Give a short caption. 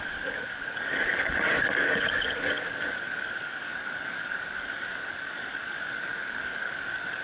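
Rushing water of a shallow mountain river's rapids.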